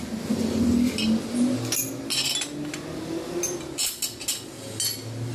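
Irregular light metallic clinks and taps as a steel template plate and a locating pin are handled and fitted onto a cast-iron truck brake drum.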